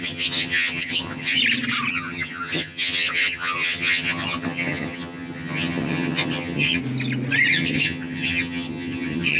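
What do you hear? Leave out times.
A flock of budgerigars chattering: a dense, continuous run of quick high chirps and warbles.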